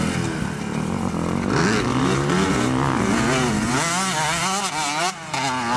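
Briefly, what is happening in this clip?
Honda CR125R two-stroke motocross bike revving up and down as it rides the track, its pitch rising and falling with each throttle change and shift.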